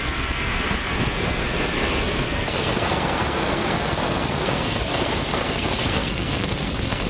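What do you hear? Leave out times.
Steady wind rush buffeting a helmet-mounted action camera's microphone while riding a motorcycle at road speed, with the Suzuki GSX-R600's engine faint beneath it.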